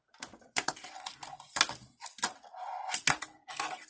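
A fingerboard (finger skateboard) being popped and landed on a wooden tabletop: a quick, irregular series of sharp clacks and taps as the tail snaps down and the wheels hit the wood.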